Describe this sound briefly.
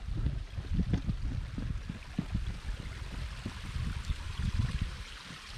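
Small spring-fed stream running.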